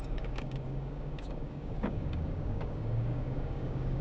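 Ford Crown Victoria Police Interceptor's V8 engine and road noise heard from inside the cabin: a steady low drone that dips slightly in pitch midway and comes back up, with a few faint ticks.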